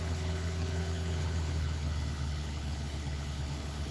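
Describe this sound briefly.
Hyundai Elantra's 1.6-litre turbocharged GDI four-cylinder running steadily at raised revs while Sea Foam top engine cleaner is sprayed into its intake.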